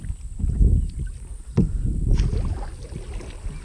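Kayak being paddled: paddle strokes dipping and splashing in the water about once a second, with a couple of sharp knocks about one and two seconds in, over a low rumble of wind on the microphone.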